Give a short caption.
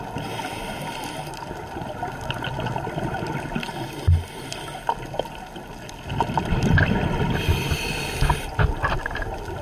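Underwater sound of scuba regulator breathing heard through a camera housing: a short hiss on each inhale and a rush of bubbling exhaust.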